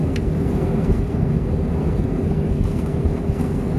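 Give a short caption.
Cabin noise inside an Airbus A320 moving on the ground after landing: a steady low engine rumble with a steady mid-pitched hum running through it, and a couple of faint clicks.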